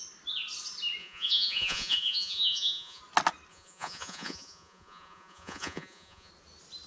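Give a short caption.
Small songbirds singing in quick runs of high chirping notes, in two or three bursts. About five sharp knocks fall between them.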